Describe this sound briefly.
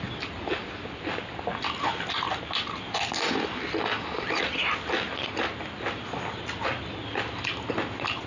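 Crisp, hollow golgappa (pani puri) shells being bitten and chewed close to the microphone: a run of small crackling crunches, with a few louder crunches as whole shells are bitten.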